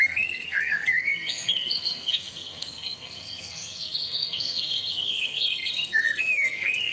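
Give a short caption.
Small birds chirping and twittering repeatedly.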